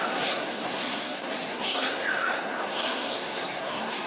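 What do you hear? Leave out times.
Many birds chirping and calling in short, scattered notes over a steady high-pitched hiss.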